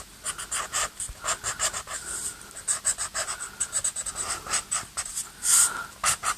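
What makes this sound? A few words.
pen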